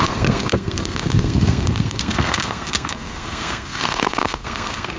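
Small tinder fire crackling with sharp, irregular pops. About four seconds in comes a short, louder run of crunching crackles, then it goes quieter.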